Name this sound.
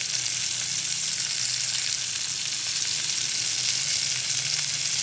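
frying food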